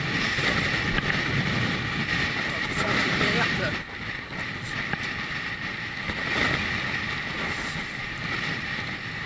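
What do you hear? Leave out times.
Wind rushing over an action camera's microphone as a bicycle rolls downhill, with a steady hum and rumble from the riding running throughout.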